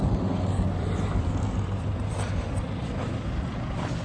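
A car approaching over a dirt track, its engine running steadily.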